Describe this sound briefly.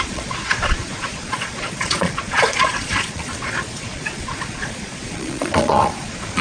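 Quinces being washed by hand in a large pot of water: water sloshing and dripping as the fruit is rubbed and lifted out.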